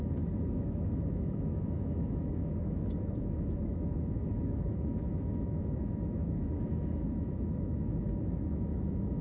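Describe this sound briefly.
Airbus A320neo's Pratt & Whitney geared turbofan engines heard from the cabin over the wing, spooling up to takeoff thrust for the takeoff roll.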